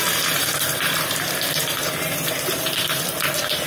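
Hot oil in a small tempering ladle sizzling steadily with scattered small crackles as curry leaves, vadagam, fennel and asafoetida fry in it.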